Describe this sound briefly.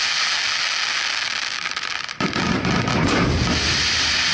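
Aerial fireworks firing at very close range from the launch barge: several sharp launch and burst bangs, with a long crackling, hissing rush between them.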